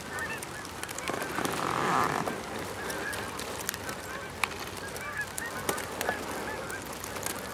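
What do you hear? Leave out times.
A flock of Canada geese honking overhead, many calls overlapping.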